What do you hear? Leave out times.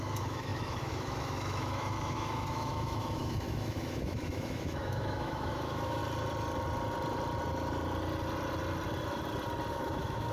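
Motorcycle engine running steadily while riding along a dirt road, its pitch rising and falling a little with the throttle.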